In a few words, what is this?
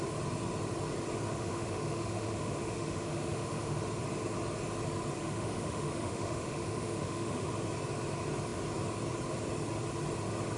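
drone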